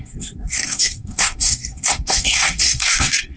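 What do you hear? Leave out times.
Scissors snipping through paper and thin card, trimming a notebook's sheets and cover to size.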